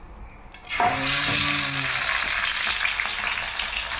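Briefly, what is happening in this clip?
A few light clicks of chopsticks against a metal bowl.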